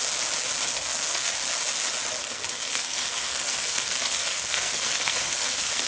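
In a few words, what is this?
firework fountain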